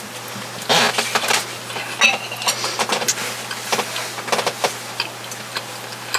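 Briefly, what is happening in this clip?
Close-miked chewing of a sausage sandwich: wet mouth clicks and smacks in short irregular groups.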